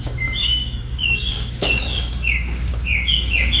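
A bird chirping repeatedly, short slightly falling high notes about three a second at shifting pitch, over a faint low steady hum.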